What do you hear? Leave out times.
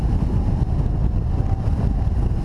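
Airflow rushing over the microphone of a hang glider's camera in flight: a loud, steady rumbling buffet, with a faint wavering whistle in it.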